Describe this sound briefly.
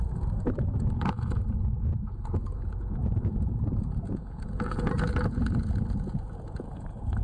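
Underwater sound of a gas-powered gold suction dredge working a riverbed: a loud, low rumble that swells and eases, with many sharp clicks and knocks of gravel and stones.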